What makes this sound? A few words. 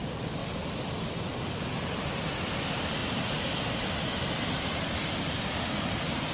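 waterfall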